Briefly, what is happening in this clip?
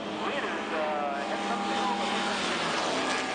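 Racing engine of a 1953 Fiat-Frua 1100, a small four-cylinder car, running hard as it passes on the track.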